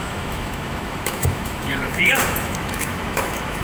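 Badminton rackets striking a shuttlecock during a rally: a few light, sharp clicks roughly a second apart.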